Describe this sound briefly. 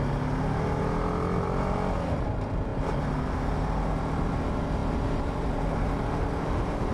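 BMW G310 GS single-cylinder engine running under a steady rush of riding wind on the microphone.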